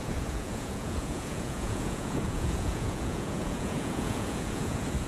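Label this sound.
river rapids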